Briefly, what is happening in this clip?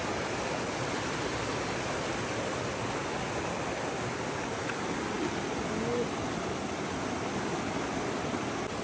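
Fast mountain river rushing steadily over rocks through white-water rapids.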